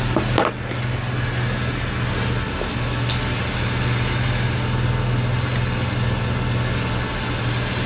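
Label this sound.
motor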